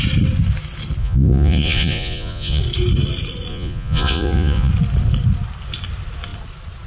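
Smoked fish frying in a little hot oil in a wide metal wok, a steady sizzling hiss with irregular crackles, and the spatula now and then scraping and pressing the fish against the pan.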